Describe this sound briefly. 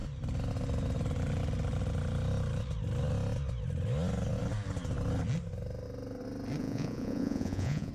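Enduro dirt bike engines revving up and down, the pitch rising and falling constantly as the throttle is worked on a rough trail.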